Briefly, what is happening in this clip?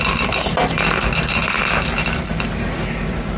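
Marbles rolling and clattering down grooved wooden marble-run slopes: a dense, rapid clicking of marbles against the wood and against each other. The clicking comes in several runs.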